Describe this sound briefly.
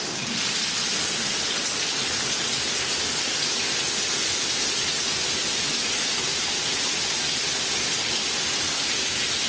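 Handheld shower head spraying water.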